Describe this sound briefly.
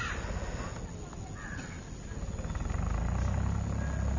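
Outdoor ambience.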